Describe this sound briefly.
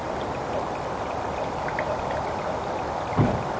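Koi pond water trickling and splashing steadily.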